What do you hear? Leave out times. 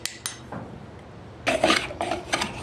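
Wooden sheath block being shaped with a hand rasp, scraped in repeated back-and-forth strokes. A quick run of short strokes comes first.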